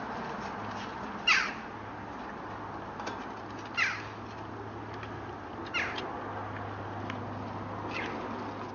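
A kitten meowing four times, about every two seconds. Each meow is a short, thin call that falls in pitch, and the last is fainter.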